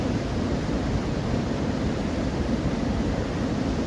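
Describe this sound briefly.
Waterfall, with a steady rush of falling water that does not change.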